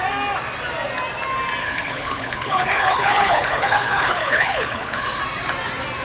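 Several people shouting and cheering over one another, calls rising and falling and busiest in the middle, over a steady wash of water splashing from swimmers racing butterfly.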